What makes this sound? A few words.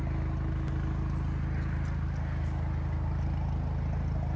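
car exhaust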